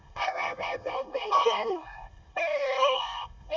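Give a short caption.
Yorkshire terrier howling along in a string of high, wavering notes: several separate howls whose pitch slides up and down and wobbles.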